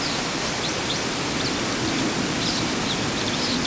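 Small birds chirping faintly in short, scattered calls over quiet rural background noise.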